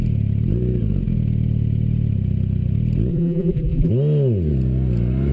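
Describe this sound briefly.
Yamaha YZF-R1 inline-four sportbike engine running close by: a steady idle.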